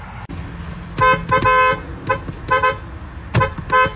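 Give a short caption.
Car horns of several different cars, a Ford, a BMW and a Toyota among them, each sounded in a few short toots and now and then a longer blast, with abrupt cuts from one car to the next.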